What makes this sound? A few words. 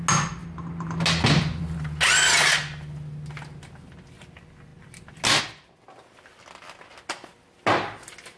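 impact wrench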